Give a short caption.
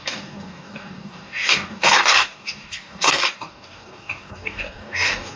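A deck of playing cards shuffled by hand, in irregular short strokes.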